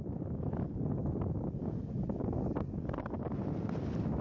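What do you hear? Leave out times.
Wind buffeting the microphone: a loud, steady low rumble with irregular crackling gusts, the wind strong enough that the riders are facing a headwind.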